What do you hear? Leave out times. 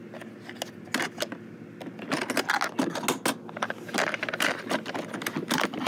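Irregular clattering and knocking as things are handled close to a phone's microphone: many sharp clicks and knocks, some bunched in quick runs, over a faint steady hum.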